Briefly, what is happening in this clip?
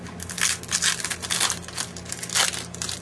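Foil wrapper of a 2007 Topps Chrome baseball card pack crinkling in three clusters of bursts as it is handled and opened by hand.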